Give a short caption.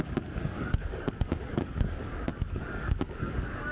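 Fireworks display.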